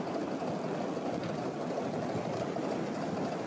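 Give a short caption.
Gauge 1 live steam model locomotive running on its track with a rapid, steady mechanical beat.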